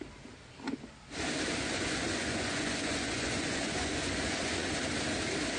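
A few faint clicks, then about a second and a half in a steady, even hiss of rushing stream water starts abruptly and runs on unchanged.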